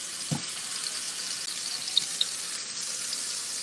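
Mahi mahi fillets searing in olive oil in a skillet: a steady sizzle with fine crackles, two sharper pops a little over one and a half seconds in, and a brief light knock under half a second in.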